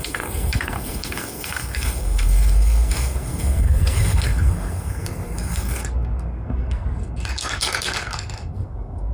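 Aerosol spray-paint can being shaken, the mixing ball inside rattling in a run of quick clicks, loudest in a burst about 8 seconds in.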